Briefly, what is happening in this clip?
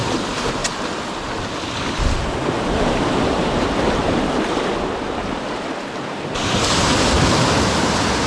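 Small ocean waves washing and breaking over shoreline rocks, with wind buffeting the microphone.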